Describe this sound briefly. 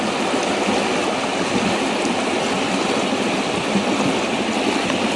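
River rapids: fast water running steadily over a shallow rocky bed, an even rushing noise.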